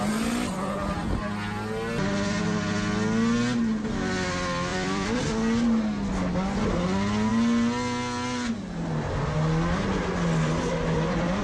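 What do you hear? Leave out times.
Nissan S13's turbocharged SR20DET four-cylinder revving hard.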